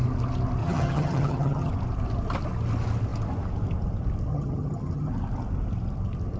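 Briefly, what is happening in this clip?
A boat's motor running low and steady.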